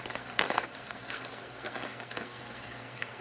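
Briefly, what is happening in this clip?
Newborn American Bully puppies nursing: faint scattered snuffling, suckling and rustling noises.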